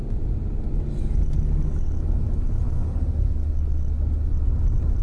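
Car engine and road noise heard from inside the moving car's cabin: a steady low rumble.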